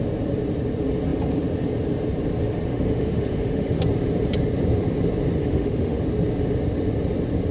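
Steady rush of airflow around a light aircraft's cockpit as it glides with its engine shut down. Two faint clicks come about four seconds in, half a second apart.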